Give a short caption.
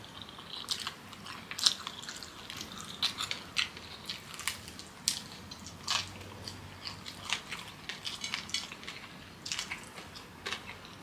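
A person chewing and eating kenkey, a dense fermented corn dough, close to the microphone: irregular mouth clicks and smacks.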